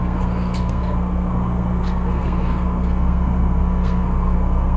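Steady low electrical hum with a few faint, light ticks as a soldering iron and tweezers work a wire onto a circuit-board pad.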